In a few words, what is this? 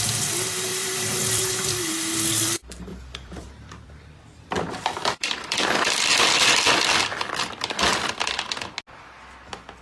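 dog food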